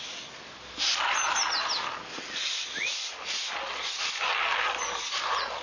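Partly built Tich model steam locomotive chassis running on compressed air instead of steam, with air hissing out of its cylinders as it moves along the track. The hiss sets in loudly about a second in and swells and dips from then on.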